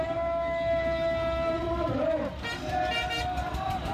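A voice holding one long, steady note for about two seconds, then a pitch dip and a shorter held note near the end, in a singing or slogan-chanting style.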